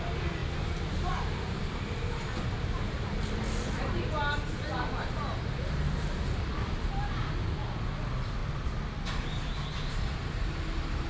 Minzhu Rd., East Dist., Hsinchu City - Walking on the road
Vegetable market, motorcycle, The sound of vendors